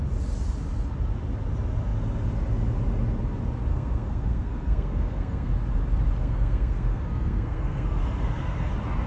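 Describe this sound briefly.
A car driving along: a steady low rumble of road and engine noise.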